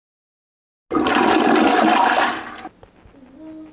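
Toilet flushing: a loud rush of water starting about a second in and cut off suddenly near the three-second mark.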